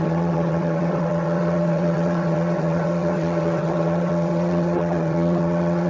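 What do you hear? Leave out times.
Outboard motor of a small open boat running steadily underway.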